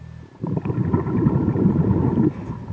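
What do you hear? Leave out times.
Diver breathing underwater through a hookah-fed regulator.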